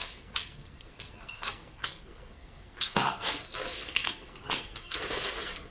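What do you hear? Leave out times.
Close-up eating: chopsticks shovelling chili-topped rice from a ceramic bowl held to the mouth, with repeated short slurps and chewing and the occasional click of chopsticks on the bowl.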